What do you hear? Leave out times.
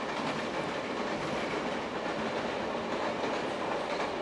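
Freight trains rolling past on elevated slab track, with a steady rumble of wheels on rail.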